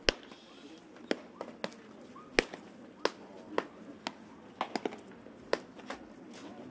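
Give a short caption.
Baseballs popping into catchers' leather mitts in a busy bullpen: irregular sharp pops from several pitchers throwing at once, some near and loud, others fainter.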